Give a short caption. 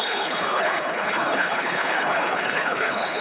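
Loud, steady din of a crowded wrestling tournament hall: many voices of spectators and coaches talking and shouting over each other, with brief high-pitched tones now and then.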